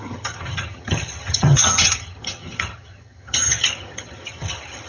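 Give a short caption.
Handling noise from a handheld phone recording.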